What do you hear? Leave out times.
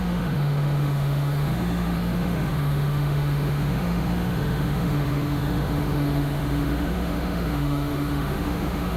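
Wood-Mizer LX150 band sawmill's engine running steadily.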